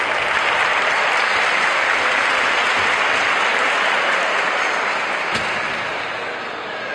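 Audience applauding in a large hall, steady for about five seconds and then dying away.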